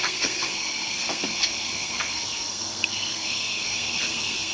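A faint, steady high-pitched chirring, thinning briefly in the middle, with a few soft clicks.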